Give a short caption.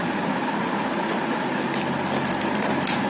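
Light plastic clicks and knocks as a full-face helmet's shell and inner visor parts are handled and pressed into place.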